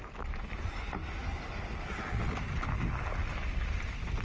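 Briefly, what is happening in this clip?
Electric mountain bike riding fast on a dirt trail: wind buffeting the microphone and tyres running over loose ground, with scattered clicks and rattles.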